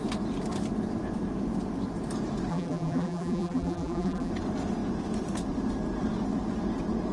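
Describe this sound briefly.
Inside the cabin of a Boeing 757-200 taxiing: a steady low rumble from the twin jet engines at idle, with a few faint clicks.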